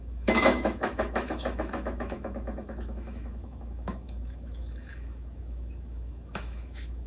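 Plastic canning bubbler stick worked up and down inside a glass jar packed with cooked ground meat and broth. It makes a quick run of squishing, scraping strokes that slow and fade over about two seconds, which frees trapped air so the liquid settles down. A few light clicks follow.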